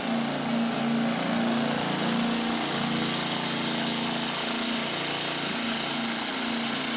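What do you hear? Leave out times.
Pair of Champion 2000-watt four-stroke inverter generators running together in parallel, loaded by an RV air conditioner, running loud. The two engine notes waver slightly in pitch and cross each other as the inverters adjust to the load.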